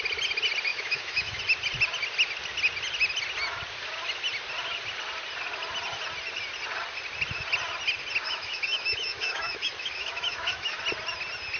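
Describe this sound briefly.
A large flock of birds calling at once: a dense, steady chorus of many overlapping high calls.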